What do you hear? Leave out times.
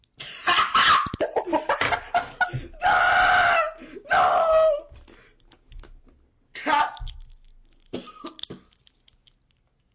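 Plastic LEGO bricks handled close to a microphone: soft, scattered clicks and rattles.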